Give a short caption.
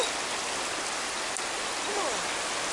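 Steady rush of a shallow river flowing.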